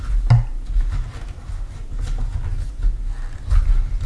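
Handling noise of a 1/6 scale action figure being adjusted on its stand: light clicks and taps, with two sharper knocks about half a second in and near the end, over a low rumble.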